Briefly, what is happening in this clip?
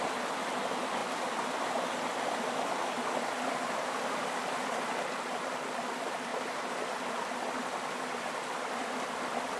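Waterfall and stream.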